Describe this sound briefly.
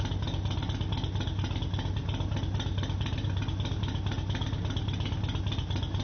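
2018 Harley-Davidson Sportster Iron 883's air-cooled V-twin idling steadily through Cobra Speedster Short exhaust pipes, on an ECU tune set to a low 800 rpm idle.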